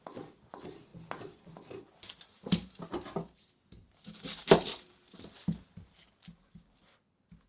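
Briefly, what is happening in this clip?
Steel drawknife blade being sharpened by hand.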